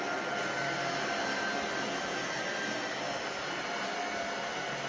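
Tineco Pure ONE S11 cordless stick vacuum running on carpet: a steady rush of airflow with a motor whine made of several high tones that waver slightly in pitch.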